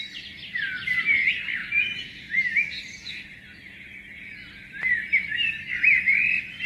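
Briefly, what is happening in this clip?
Dawn chorus of songbirds.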